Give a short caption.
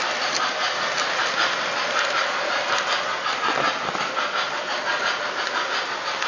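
O-gauge model trains running on three-rail track: a steady whirr of electric motors and wheels rolling on the rails.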